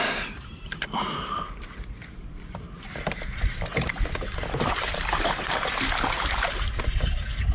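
Water splashing around a kayak, with quick clicking and rattling that grows louder from about three seconds in, as a hooked bass is fought and reeled in on a fishing rod.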